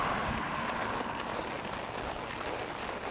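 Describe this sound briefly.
A car passing on the highway.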